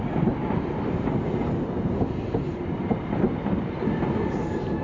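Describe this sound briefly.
Train of First Great Western buffet coaches rolling past close by. The wheels clatter over the rail joints, and the running gear gives many short, high squeals.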